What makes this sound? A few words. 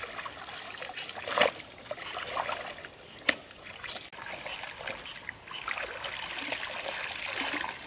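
water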